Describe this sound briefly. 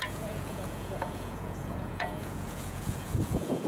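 Steel stock lug wrench fitted onto a car's wheel bolts and turned to loosen them: scattered sharp metallic clicks over a steady low rumble.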